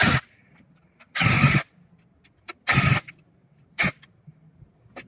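Cordless impact driver driving a masonry anchor through a steel hinge plate into a rammed earth pillar, in five short bursts about a second apart. The later bursts are the briefest as the anchor draws the plate down tight.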